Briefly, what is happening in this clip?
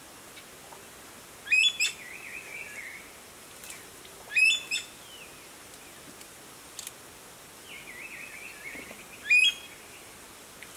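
Bird calls.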